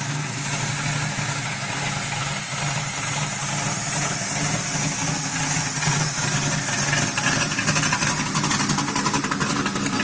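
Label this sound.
car engine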